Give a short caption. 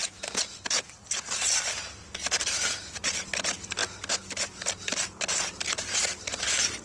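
Flat wooden stick stirring and scraping a thick, lumpy cement and sodium silicate mix in a container.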